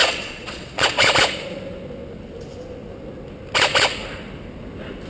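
Airsoft M4-style electric rifle (AEP) firing in semi-auto: three quick groups of sharp shots, three, then three, then two about two and a half seconds later.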